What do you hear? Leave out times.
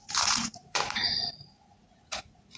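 Handling sounds of beadwork.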